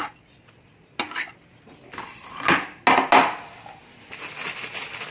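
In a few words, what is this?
knife chopping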